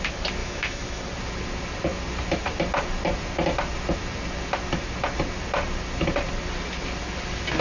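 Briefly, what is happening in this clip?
Irregular clicks and taps as the vintage Hallicrafters S-40A receiver's chassis and wiring are handled.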